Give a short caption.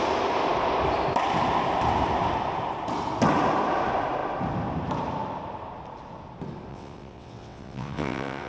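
Racquetball being struck by racquets and rebounding off the court walls and floor during a rally.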